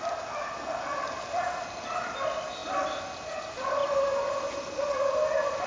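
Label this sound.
hounds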